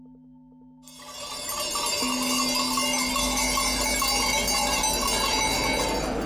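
Many small livestock bells clanking and jingling together, the sound of a flock of belled sheep, starting about a second in after a faint steady ringing tone dies away.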